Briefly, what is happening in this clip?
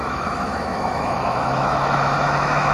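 A motor vehicle going by: a steady rushing sound that grows louder.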